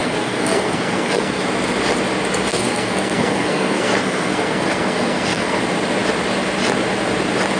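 Plastic spoon scraping and scooping dry powder in a plastic tub, with scattered soft clicks and mouth sounds of eating the powder, over a steady hiss and faint hum.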